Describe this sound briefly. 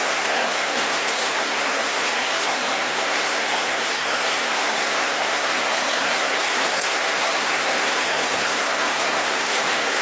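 Heavy rain falling steadily and splashing onto the ground.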